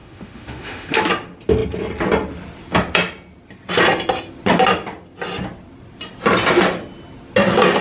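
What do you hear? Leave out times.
A refrigerator's bottom freezer drawer being pulled open and items inside it shuffled and knocked about: a busy run of irregular knocks, clatters and rustles that thins out to a few scattered clicks.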